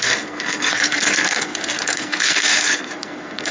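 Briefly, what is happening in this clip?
Small plastic LEGO pieces clattering and clicking against each other in a plastic bag and on a glass desktop, with the bag crinkling.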